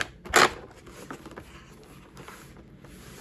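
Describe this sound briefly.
Perforated cardboard calendar doors being torn open and folded back by hand: irregular tearing and crinkling of card with scattered sharp clicks and scrapes as the doors come free.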